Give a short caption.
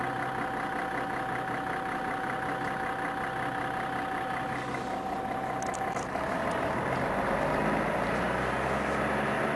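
Scania CN113CLL city bus's diesel engine idling, with a steady high whine over the even engine beat.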